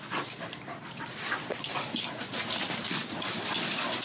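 Dogs playing on dry grass and fallen leaves: scuffling and rustling of paws, with panting, busier in the second half.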